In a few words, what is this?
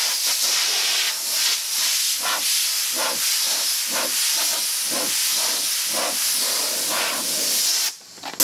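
spray gun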